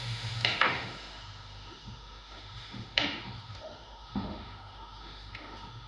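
Wooden spoon stirring minced meat in tomato sauce in a frying pan, knocking and scraping against the pan several times. Under it is a faint sizzle of the sauce simmering with freshly added water.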